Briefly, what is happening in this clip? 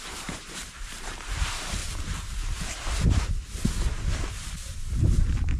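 Footsteps and rustling through grass and dry vegetation, with wind buffeting the microphone in uneven low rumbles.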